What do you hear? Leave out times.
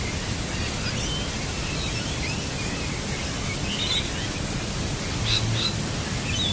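Birds chirping and calling on and off over a faint, steady low background hum of open-air ambience.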